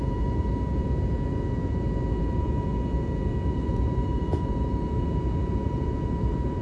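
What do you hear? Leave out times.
Jet airliner cabin noise during the climb after takeoff: a steady roar of the engines and airflow, with a constant thin whine on top.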